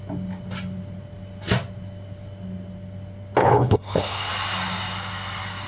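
Kitchen handling noise from a crepe pan and utensils: a light tap, then a short clatter of three or four loud knocks a little past halfway, followed by a soft steady hiss.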